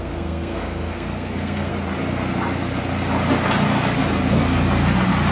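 Steady low mechanical hum, slowly growing louder, with a few faint ticks.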